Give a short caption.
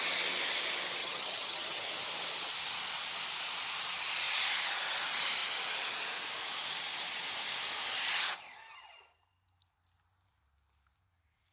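Pressure washer jet spraying onto a car bonnet, a loud steady hiss of water on the paint as a spray-on sealant coating is rinsed off.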